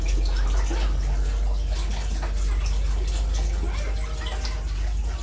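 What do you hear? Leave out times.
Chicken stock poured from a carton into a soup pot, a steady splashing pour of liquid into liquid.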